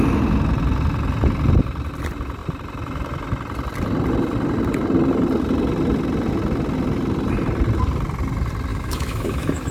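Steady low rumble of vehicle traffic on the highway bridge overhead. A knock about a second in and a sharp click near the end come from handling the fish and tackle in the boat.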